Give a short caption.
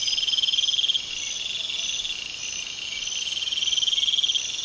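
Insect chorus, cricket-like.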